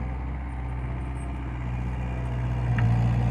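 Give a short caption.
Bobcat 753 skid steer loader's engine running steadily while it pushes snow, rising and falling with the load, with a few sharp knocks.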